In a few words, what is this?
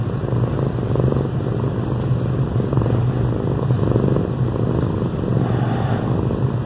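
cat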